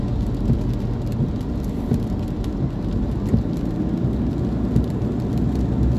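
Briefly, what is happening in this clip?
Steady engine and tyre noise inside a moving car on a wet road, with rain pattering on the windscreen.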